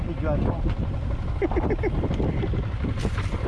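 Yamaha Sniper's single-cylinder four-stroke engine running under load as the motorcycle climbs a dirt hill trail, its firing pulses steady and even. Wind buffets the helmet microphone.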